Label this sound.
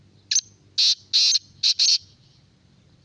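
francolin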